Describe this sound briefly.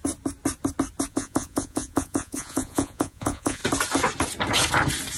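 Graphite pencil cross-hatching on paper.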